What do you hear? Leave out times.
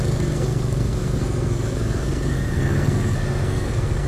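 Motorcycle engine running steadily while being ridden, heard from the rider's seat, with no revving up or down.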